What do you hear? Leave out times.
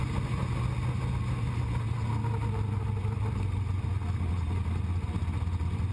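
Winged dirt-track sprint car's V8 engine running under way, heard from the cockpit.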